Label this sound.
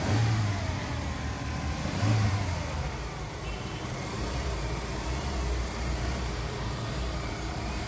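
car engine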